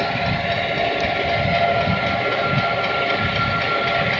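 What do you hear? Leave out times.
Diesel-hydraulic locomotive (CFR class LDH1250) hauling Talent DMU cars through the station at low speed, its engine running steadily.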